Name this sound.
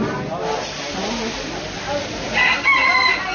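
call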